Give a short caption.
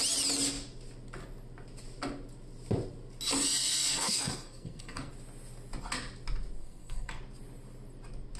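Cordless DeWalt drill drilling into a door through a lock-installation jig, running in three short bursts.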